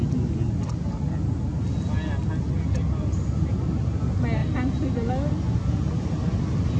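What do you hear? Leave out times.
A steady low background rumble, like distant traffic.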